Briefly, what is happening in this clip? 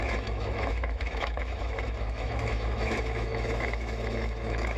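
Trailmaster 200 XRX pit bike's small single-cylinder four-stroke engine running while riding a dirt trail, its pitch easing and picking up a little several times with the throttle. A rough noise rides over the engine throughout.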